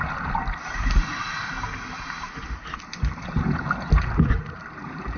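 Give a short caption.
Scuba regulator breathing underwater.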